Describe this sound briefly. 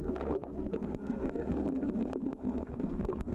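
Underwater sound picked up by a snorkeler's camera: a steady motor-like drone carried through the water, with many scattered faint clicks and crackles.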